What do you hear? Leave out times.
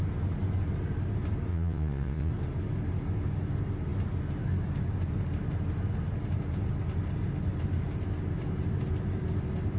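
Cabin noise of a moving GAZelle Next minibus with its Evotech 2755A engine: a steady engine drone and road rumble.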